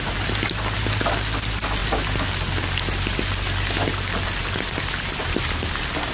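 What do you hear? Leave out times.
Steady rain falling: a constant hiss with many separate drops striking close by, over a steady low rumble.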